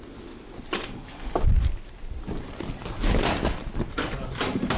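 Footsteps crunching over rubble and debris, with scattered irregular knocks and clatters and a dull thud about one and a half seconds in.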